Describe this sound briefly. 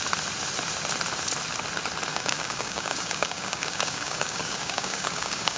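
Hand-held red stadium flare being lit.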